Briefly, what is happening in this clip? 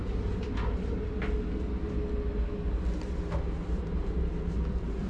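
Sunrise Express sleeper train running, heard from inside a car as a steady low rumble with a few light clicks and rattles.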